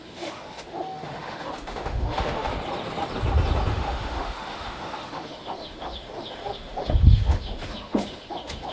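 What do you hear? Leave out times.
Scattered sharp knocks and clatter.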